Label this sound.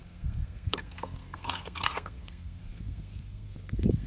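fire pit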